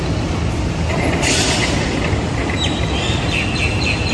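Outdoor city ambience: a steady low rumble of traffic, a short hiss about one and a half seconds in, and a run of high chirps near the end.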